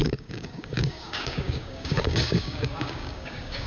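Scattered sharp cracks of badminton rackets hitting shuttlecocks, with a few thuds, echoing in a large gym hall, and players' voices in the background. The loudest knock comes right at the start.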